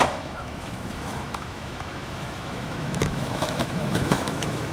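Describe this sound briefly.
Skateboard wheels rolling over a concrete sidewalk with a steady rumble, broken by a few sharp clacks of the board.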